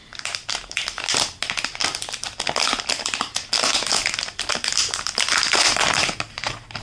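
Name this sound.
card pack wrapper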